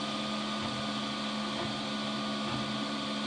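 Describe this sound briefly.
Robo 3D R1 Plus 3D printer running a print: its motors and fans make a steady whirring hum with several steady whining tones.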